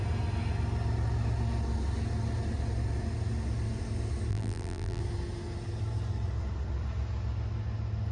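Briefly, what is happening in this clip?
Freight train led by two BNSF diesel locomotives approaching and passing close by.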